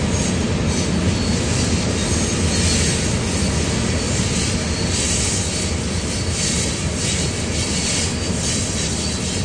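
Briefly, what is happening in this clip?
Loaded coal train's hopper cars rolling past: a steady rumble of steel wheels on rail, with brief high wheel squeals and light clicking over the rail.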